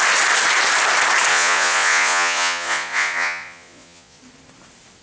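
Audience applauding: dense, even clapping that thins to a few scattered claps and dies away about three and a half seconds in.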